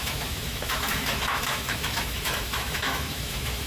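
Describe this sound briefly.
Campfire crackling and popping.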